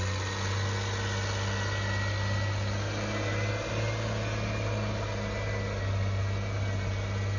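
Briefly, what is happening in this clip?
Diesel engine of a Caterpillar (DJB) articulated dump truck running steadily as the loaded truck drives.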